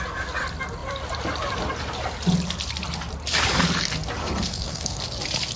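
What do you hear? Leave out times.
Chickens clucking.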